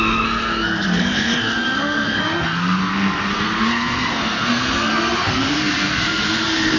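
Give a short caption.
Drift cars sliding in tandem, their engines revving hard with the pitch swooping up and down as throttle is worked through the slides, over a steady screech of spinning tyres.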